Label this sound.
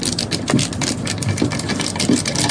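screwdriver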